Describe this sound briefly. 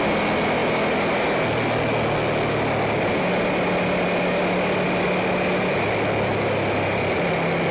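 Ducati M900 Monster's air-cooled L-twin motorcycle engine.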